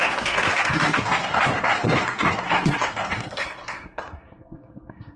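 Audience applauding, the clapping thinning out and stopping about four and a half seconds in, followed by a few faint taps.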